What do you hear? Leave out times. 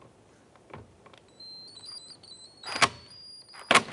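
Cordless drill/driver snugging a screw into a car's plastic door trim.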